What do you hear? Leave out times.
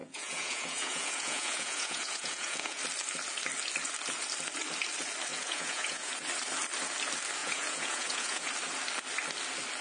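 Battered okra (bhindi) deep-frying in a pan of hot oil: a dense, steady sizzle of bubbling oil.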